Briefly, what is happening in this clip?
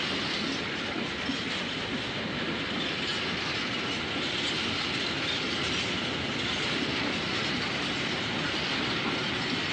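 Freight train of open freight wagons rolling past at close range: a steady rumble and clatter of wheels over the rail joints, with a high metallic hiss from the wheels.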